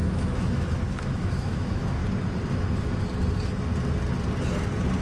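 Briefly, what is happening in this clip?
Cabin noise of an Airbus A330-300 taxiing after landing, heard from a seat beside the wing: a steady low rumble from its Rolls-Royce Trent 700 engines at idle and the airframe rolling, with a faint steady hum above it.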